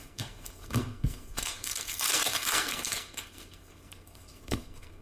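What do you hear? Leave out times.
Trading cards being handled and sorted by hand.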